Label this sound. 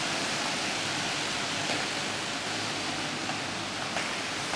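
kart engines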